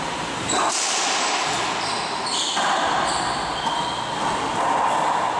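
Racquetball rally: the hollow rubber ball is struck by racquets and smacks off the court walls and floor in sharp, single hits over a steady rushing noise.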